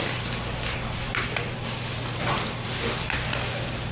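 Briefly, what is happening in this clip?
Eggs being cracked by hand over a stainless steel pan.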